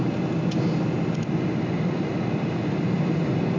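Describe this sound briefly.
Steady cabin noise inside a Boeing 747 in flight: the even hum of the jet engines mixed with the rush of airflow past the fuselage.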